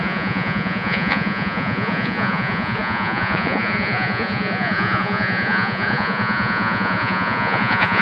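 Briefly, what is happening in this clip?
Kawasaki V-twin ATV engine running steadily.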